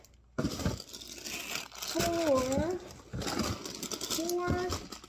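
Plastic-and-mesh bags of small potatoes crinkling as they are handled, with a few sharp knocks as they are set down on the counter, and a couple of short vocal sounds in between.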